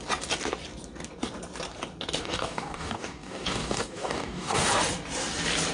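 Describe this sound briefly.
Packaging crinkling and rustling as a rolled diamond-painting canvas is unwrapped and pulled out.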